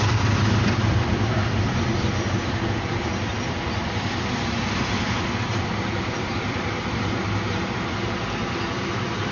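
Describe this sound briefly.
A line of Alfa Romeo Spider convertibles driving slowly past one after another, engines running at low speed.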